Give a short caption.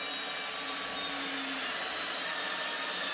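Cordless drill with a Forstner-style bit boring a hole just over an inch wide through soft plastic.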